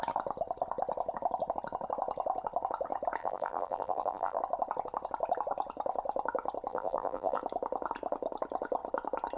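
Breath blown through a drinking straw into a beaker of water-based indicator solution, bubbling rapidly and without a break, stopping near the end.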